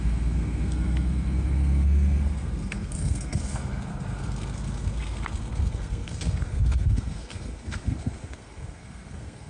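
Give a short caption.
A bicycle being ridden: an uneven low rumble of tyres rolling and wind on the microphone, with a few light clicks and rattles.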